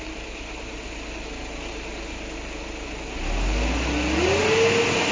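Concrete mixer truck's diesel engine running steadily, then revving up about three seconds in, its pitch climbing and then holding higher, as the drum discharges concrete down the chute.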